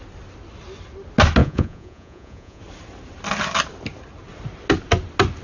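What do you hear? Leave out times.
A blade chopping into green bamboo poles.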